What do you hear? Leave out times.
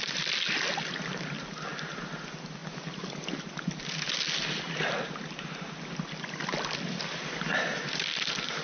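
Footsteps on thin river ice with water lying over it.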